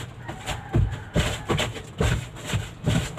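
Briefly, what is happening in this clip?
Brushing and wiping inside a van's cabin: an irregular run of short scratchy strokes and small knocks.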